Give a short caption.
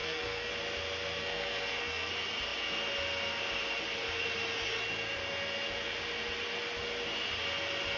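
Small electric power tool running steadily with a whine, spinning a diamond sharpening bit while a steel ACP-sheet grooving cutter is held against it to sharpen its teeth. The pitch of the whine shifts a little now and then.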